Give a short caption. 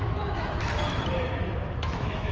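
Badminton rackets hitting shuttlecocks, many sharp irregular hits through the stretch, with short squeaks of court shoes on the wooden floor and players' voices in the background of an echoing sports hall.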